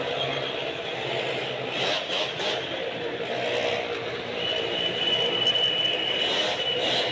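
Several motorcycle engines running loudly and revving as the bikes circle the vertical wall of a wooden wall-of-death drum. A steady high tone joins about four seconds in.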